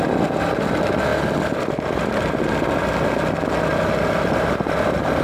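A 125 cc motorcycle engine running steadily while the bike rides along a street, with road and wind noise mixed in.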